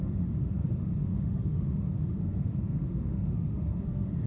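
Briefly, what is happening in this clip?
Cabin noise of an Embraer 175 airliner in flight, heard from a window seat over the wing: a steady rumble of airflow and its General Electric CF34 turbofan engines, with a faint steady whine over it.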